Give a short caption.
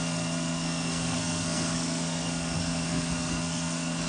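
Pressure washer running steadily: a motor hum under the hiss of the spray.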